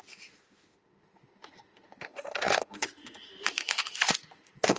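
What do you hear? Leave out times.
Clear cellophane shrink wrap crinkling and crackling in irregular bursts as it is peeled off a trading-card box and crumpled by hand, with short pauses between handfuls.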